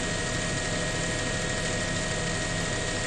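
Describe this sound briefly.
Steady drone of a helicopter's engine and rotors heard from inside the aircraft, with several steady whining tones over a low rumble that does not change.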